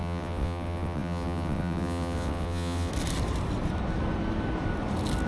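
Steady street traffic noise, with the paper wrapper of a pastry crinkling briefly a couple of times as it is unwrapped and handled.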